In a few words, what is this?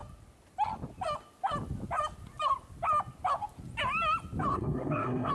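beagle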